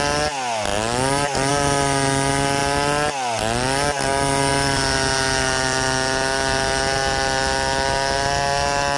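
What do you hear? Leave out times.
Stihl 070 two-stroke chainsaw ripping a log lengthwise into boards at high revs. Its engine pitch repeatedly sags and recovers as the chain bites into the wood.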